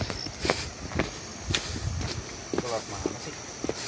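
Footsteps walking along a footpath, about two steps a second. A short pitched voice-like sound comes near three seconds in.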